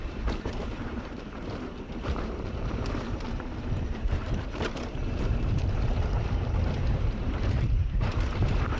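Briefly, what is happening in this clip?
Wind buffeting the microphone on a fast mountain-bike descent, with a steady low rumble and frequent rattles and knocks from the bike running over rough trail.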